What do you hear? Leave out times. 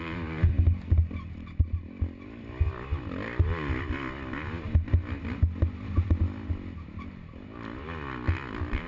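Off-road racing dirt bike's engine heard close up, revving hard and falling back again and again as the throttle opens and closes along the trail, with low buffeting and clattering knocks from the rough ground.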